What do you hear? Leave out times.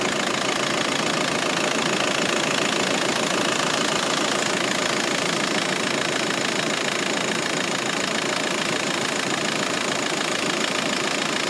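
Volkswagen Passat B6's 1.9 TDI four-cylinder turbodiesel idling steadily.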